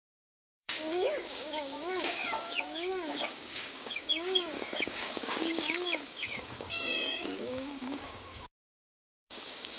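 Domestic hen clucking repeatedly in short rising-and-falling calls, with small birds chirping and a steady high insect drone behind. The sound cuts out completely twice, briefly near the start and again near the end.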